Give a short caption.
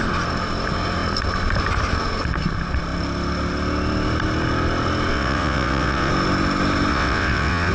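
150 cc motorcycle engine heard from the rider's seat, its pitch rising and falling several times as it accelerates and changes gear on a climb, with wind on the microphone and occasional sharp knocks.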